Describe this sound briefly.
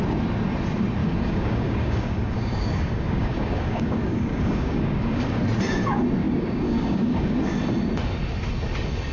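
Train running on the track.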